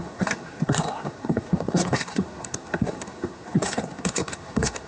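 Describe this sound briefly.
A metal hand tool scraping and picking at a freshly cut groove in the wooden edge of a boat hull, widening the slot: irregular scrapes, clicks and light knocks.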